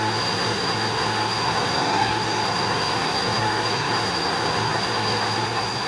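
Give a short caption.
Small compact tractor's diesel engine running steadily at working speed as the tractor, on steel cage wheels, drags a levelling board through a flooded rice paddy.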